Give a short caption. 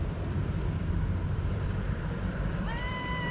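Young orange tabby cat meowing repeatedly.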